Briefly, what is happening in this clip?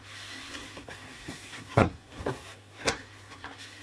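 Cardboard packaging of an iMac box being handled: cardboard inserts scraping and rubbing as they are pulled out, with irregular knocks.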